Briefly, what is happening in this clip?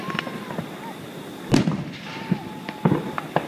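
Aerial fireworks going off.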